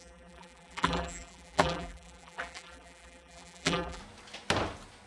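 Feet thudding on wooden stair treads: five heavy thuds about a second apart, the middle one softer.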